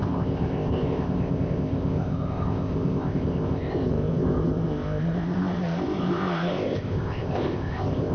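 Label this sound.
motor scooter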